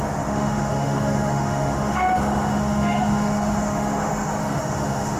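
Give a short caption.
Hunting hounds giving short, distant calls out in the brush.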